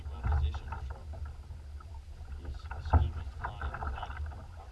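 Choppy lake waves slapping and splashing against a kayak's hull over a constant low wind rumble on the microphone. The slaps come irregularly, the loudest about three seconds in.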